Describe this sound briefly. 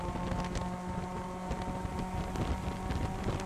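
Mazda MX-5 Cup race car's four-cylinder engine heard from inside the cockpit, running at high revs.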